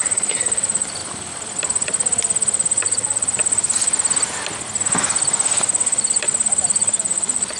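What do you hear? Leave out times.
Field insects trilling: a high-pitched, rapidly pulsing chirp that runs on with a couple of brief pauses, with scattered faint clicks over it.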